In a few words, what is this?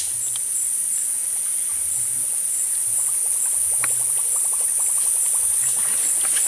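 insect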